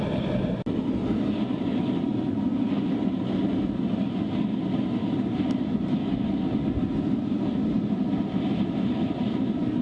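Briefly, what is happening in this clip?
Waste-oil drip burner with blown air firing a 60-litre drum furnace: a steady, loud rushing rumble of forced air and burning oil, unchanging throughout.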